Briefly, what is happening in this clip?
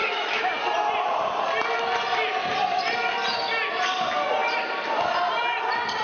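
Spectators talking over one another in a large gymnasium during a basketball game, with a basketball dribbling on the hardwood court now and then. The sound is echoing and steady throughout.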